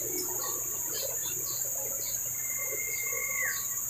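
Steady high-pitched chirring of insects, with scattered short chirps. About two and a half seconds in, a single held whistle sounds for about a second and bends down as it ends.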